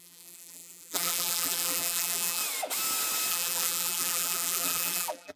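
Air ratchet spinning out one of the 13 mm bolts that hold the A/C accumulator: a steady high whine over loud air hiss, in two runs starting about half a second in with a brief break near the middle. The pitch sags as each run ends.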